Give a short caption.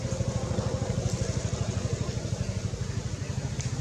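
A steady low engine drone with outdoor background noise.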